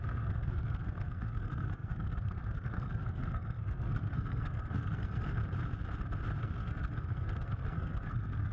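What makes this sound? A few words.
wind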